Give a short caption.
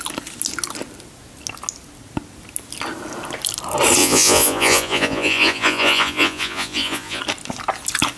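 Close-miked eating sounds: steady biting and chewing with wet mouth sounds as grilled pineapple and sauce-soaked seafood boil are eaten.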